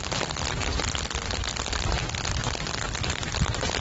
Soundscapes > Nature
RAINClth-CU On Umbrella Nicholas Judy TDC
Raining under an umbrella.
rain, under, umbrella